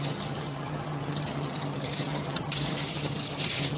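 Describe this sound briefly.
A steady low mechanical hum runs throughout.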